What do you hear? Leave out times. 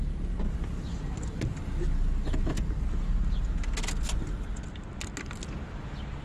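Car engine running low, heard from inside the cabin, with scattered clicks and a jangle of keys.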